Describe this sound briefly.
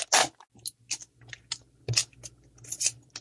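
A foil Digimon Card Game booster pack being torn open and crinkled by hand.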